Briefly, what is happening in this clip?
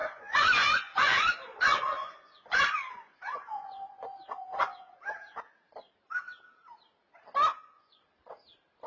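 Small dog yelping and barking in rapid, loud runs of short cries while a chicken pecks at it, the distress calls of a dog under attack.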